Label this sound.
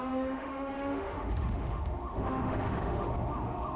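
siren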